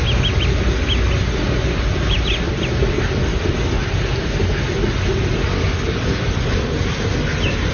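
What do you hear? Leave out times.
Ducklings peeping.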